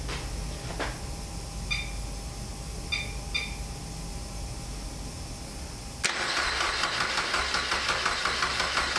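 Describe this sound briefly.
Honda K24 four-cylinder engine being started.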